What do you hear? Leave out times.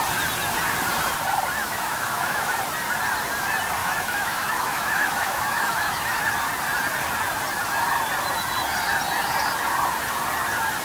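A large flock of geese calling together, a steady unbroken chorus of many overlapping honks.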